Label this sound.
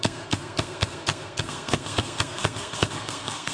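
airsoft gun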